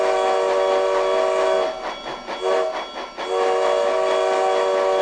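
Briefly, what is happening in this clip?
Digitally reproduced multi-chime steam locomotive whistle from a Tsunami2 sound decoder, set up for a 4-6-6-4 Challenger. It blows a long blast, a short blast and a long blast, the close of a long-long-short-long grade-crossing signal, with a rhythmic beat from the running engine sound in the gaps.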